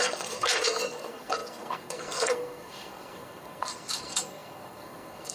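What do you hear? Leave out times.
Light clinks and taps of eating or cooking utensils against cookware, in several small clusters with a short metallic ring after some of them.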